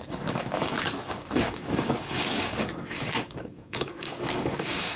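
Handling noises: scattered light clicks and knocks with two short bursts of rustling, and one sharper click a little past three seconds in.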